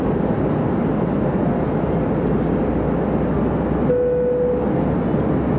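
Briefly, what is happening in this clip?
Steady cabin noise inside an Airbus A319 in flight, engine and airflow noise heard from a window seat over the wing.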